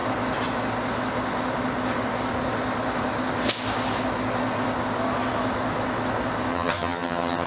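Steady low engine hum of street traffic, broken by two sharp cracks, about three and a half and six and a half seconds in.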